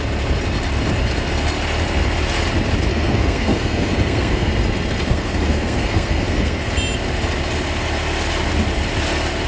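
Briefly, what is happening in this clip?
ATV engine running steadily during a ride, a continuous low rumble.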